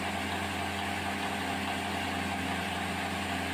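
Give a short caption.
A steady machine hum, like a motor running, unchanging throughout.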